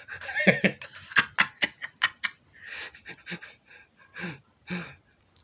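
A person's breathy huffs and pants between lines of speech, with a quick run of sharp clicks, about five a second, starting about one and a half seconds in.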